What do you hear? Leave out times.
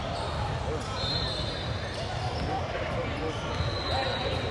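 Busy indoor basketball gym: a steady din of many voices echoing in a large hall, with basketballs bouncing and short high sneaker squeaks.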